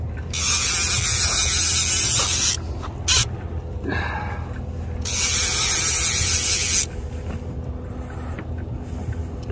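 Fishing reel drag buzzing as a hooked fish pulls line off against it, in two bursts of about two seconds each, with a third starting at the very end.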